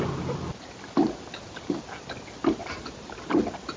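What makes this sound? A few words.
gulping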